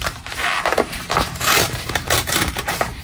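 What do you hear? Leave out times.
A sheet of patterned paper from a sticker book torn by hand in a series of short, irregular rips, with the paper crinkling as it is handled between rips.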